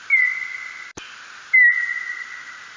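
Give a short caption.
Birdlike noctule bat calls, played back as a bat-detector recording brought down into hearing range.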